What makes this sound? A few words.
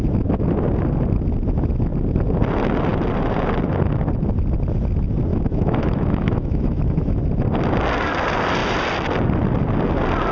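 wind noise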